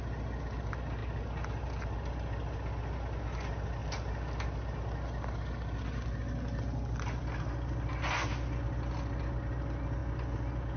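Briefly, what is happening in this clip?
Ford 3000 tractor's three-cylinder engine idling steadily, a low even hum.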